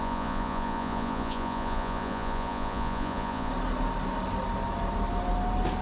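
Leyland TL11 diesel engines of a BR Class 142 Pacer idling steadily, heard from inside the carriage while the unit stands at a signal, with a steady whine over the engine hum. A faint tone rises slightly over the last few seconds.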